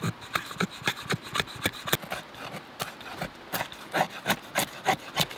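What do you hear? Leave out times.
Knife blade shaving curls off a wooden stick to make a feather stick.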